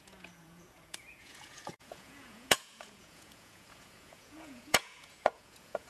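A heavy cleaver chopping garlic cloves on a wooden cutting board: a few sharp, irregular chops starting about two and a half seconds in, the loudest two about two seconds apart.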